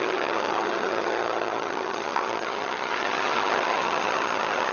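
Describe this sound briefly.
Street traffic: trucks and cars driving past with steady road and tyre noise.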